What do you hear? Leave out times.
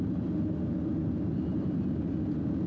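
Jet airliner cabin noise during the climb after take-off: the engines and rushing air make a loud, low, steady rumble, heard from a window seat over the wing.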